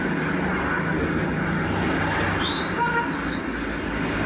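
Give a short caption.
Road traffic on a city street.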